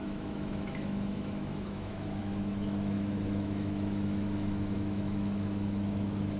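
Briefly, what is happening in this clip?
Electric motor of a stainless-steel sugarcane juice machine running with a steady hum.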